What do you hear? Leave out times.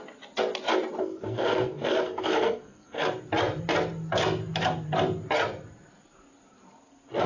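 Stiff paintbrush scrubbing caked rust and dirt off the inside of a banana chopper's steel housing.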